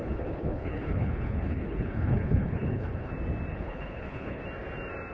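Steady low rumble of a train, with a faint string of short high beeps running over it.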